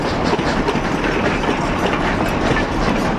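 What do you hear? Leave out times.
Narrow-gauge steam locomotive, a Durango & Silverton K-36 class 2-8-2, rolling close past with a rapid, even beat.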